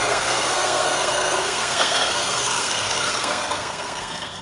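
Electric hand mixer running steadily, its beaters whipping whipped-cream powder and milk into cream in a bowl; it fades and is switched off near the end.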